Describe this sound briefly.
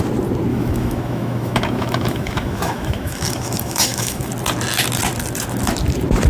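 Crinkly plastic wrapping being handled: scattered crackles and clicks.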